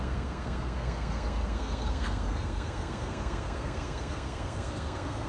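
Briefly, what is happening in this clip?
City street background: a steady low rumble of traffic, with small birds chirping faintly now and then.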